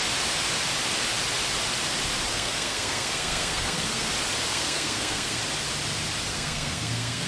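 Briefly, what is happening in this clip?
Steady rushing outdoor wind noise.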